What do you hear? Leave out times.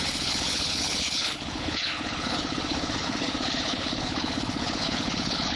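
Homemade engine-driven circular saw bench running steadily while acacia wood is ripped into beams.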